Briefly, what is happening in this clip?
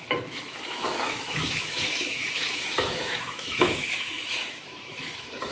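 A wooden spoon stirring a wet potato and radish-pod curry in a metal pot while it sautés, with a steady sizzle and scattered wet scrapes against the pot.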